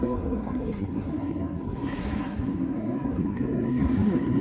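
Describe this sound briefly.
Jet noise from Blue Angels jets flying overhead.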